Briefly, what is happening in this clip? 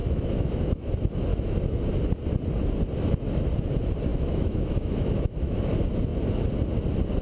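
Steady rush of wind over the microphone of a camera mounted on a flying hang glider, a loud low rumble of airflow.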